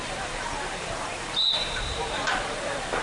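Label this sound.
whistle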